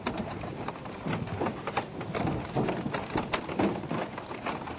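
Fish leaping and splashing around a small boat, with irregular sharp knocks and slaps as they strike the hull and land in the boat.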